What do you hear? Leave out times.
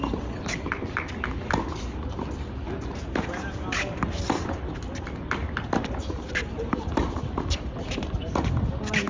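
Tennis ball struck back and forth in a baseline rally on a hard court.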